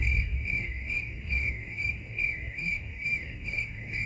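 Crickets chirping: a steady high trill that swells and fades about twice a second.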